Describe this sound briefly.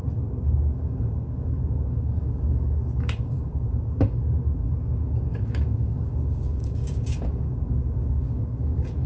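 Steady low rumble with a scattering of small, sharp clicks and taps from handling plastic acrylic paint bottles on a table while painting a canvas.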